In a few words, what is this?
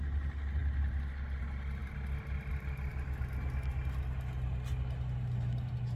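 semi truck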